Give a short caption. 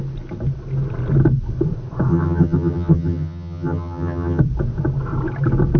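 Single sculling shell under way, heard from a camera on its deck.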